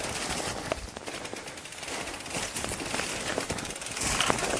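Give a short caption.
A bicycle being pushed along by hand, its rear-hub freewheel ticking, with scattered clicks and knocks throughout.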